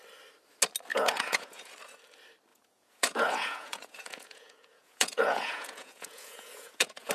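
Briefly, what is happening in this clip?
Clamshell post-hole digger stabbing into stony desert soil.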